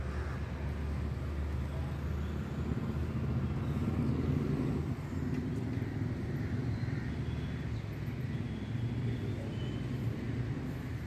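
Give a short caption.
Street noise: a steady low rumble of road traffic on the open microphone, with a few faint short high tones now and then.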